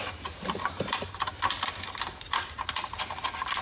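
Irregular light clicks and taps of small parts being handled: the voltage regulator and its plastic wire connector being fitted against the engine.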